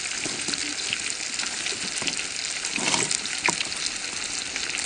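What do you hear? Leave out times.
Whole parrotfish coated in chilli paste shallow-frying in groundnut oil.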